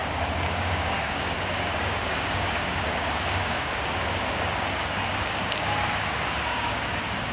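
Steady outdoor background noise: an even hiss with a low hum underneath and no distinct events.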